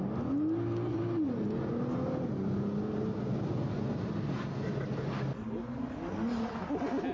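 Nissan GT-R engine accelerating hard. Its pitch rises through a gear to a peak about a second in, drops at the shift, rises again, then holds steady. Near the end it changes to a wavering, uneven engine note.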